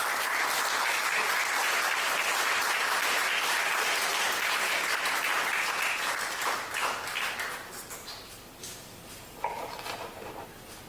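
Audience applauding, a dense patter of many hands clapping that dies away about seven and a half seconds in.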